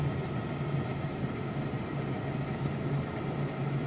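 Steady road and engine noise heard inside a moving car's cabin, a low even hum under a wide hiss.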